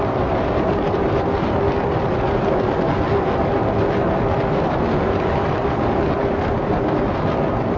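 Steady road noise of a car driving at highway speed: tyre rumble and wind rush with a faint steady hum.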